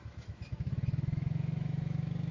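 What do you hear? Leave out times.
A motorbike engine running close by.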